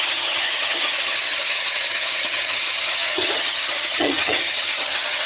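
Dried milkfish (daing na bangus) frying in hot oil in a wok: a steady, loud sizzle.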